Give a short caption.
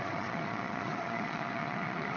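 Fire ladder truck's diesel engine running steadily while it drives the water stream from the raised aerial ladder, with a steady whine over the engine and hiss.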